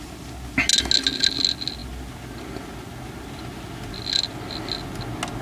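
Light handling clicks and taps on phones and camera held in the hand: a cluster about half a second in and a few fainter ones a little past the middle, over a faint low rumble.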